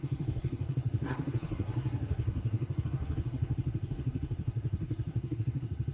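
A small engine idling steadily, a rapid even throb. About half a second in, a brief high-pitched chirp rises over it.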